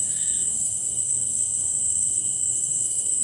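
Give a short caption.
Night insects singing in a steady, high-pitched, continuous trill.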